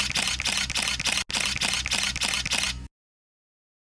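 Rapid camera-shutter clicks, about five a second, over a low steady drone; they cut off suddenly about three seconds in, leaving silence.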